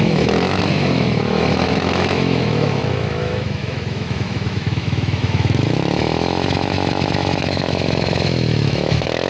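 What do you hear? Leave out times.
Yamaha Jupiter's single-cylinder four-stroke engine blipped repeatedly through its stock muffler, which has been gutted and refitted with a homemade baffle.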